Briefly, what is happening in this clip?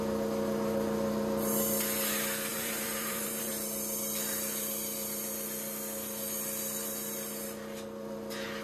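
Kitchen knife being ground on a motor-driven sharpening wheel. The machine hums steadily throughout, and three stretches of loud hissing grinding come when the blade is pressed to the stone.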